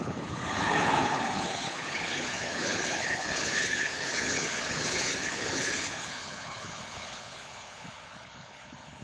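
Electric-hauled passenger train, an X4E (Siemens Vectron) locomotive with its carriages, passing at speed: a dense rush of wheels on rail, loudest about a second in, then fading steadily as the carriages run away.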